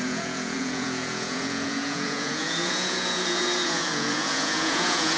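Competition pulling tractor's engine running flat out as it drags a weight-transfer sled. The pitch wavers up and down under the load, and a rushing noise builds toward the end as the front wheels lift.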